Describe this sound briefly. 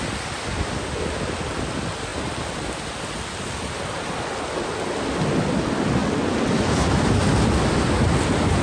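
Sea surf on a beach.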